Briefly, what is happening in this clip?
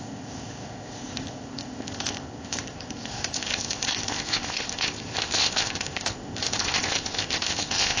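Plastic wrapper of a Nestlé Munch Max chocolate bar being torn open and crinkled by hand.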